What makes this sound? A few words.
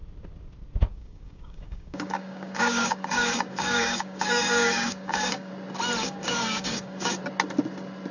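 cordless drill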